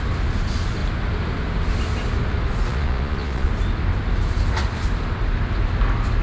Zhenqian St., Shulin Dist., New Taipei City - Traveling by train
Traveling by train, Traffic Sound
Sony PCM D50+ Soundman OKM II